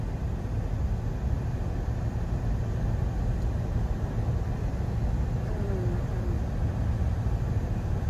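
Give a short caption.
Steady low rumble of a car's road and tyre noise heard inside the cabin, as it drives over a snow- and ice-packed street.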